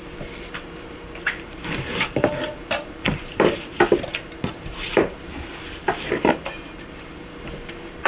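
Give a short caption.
Knocks and taps of fish pieces and a wooden bowl being handled on a wooden cutting board, with one sharp click.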